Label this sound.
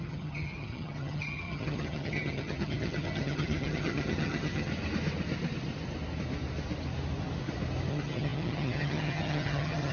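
commuter train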